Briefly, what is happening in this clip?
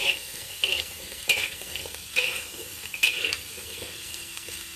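Sliced bitter melon frying in oil in a wok, sizzling steadily.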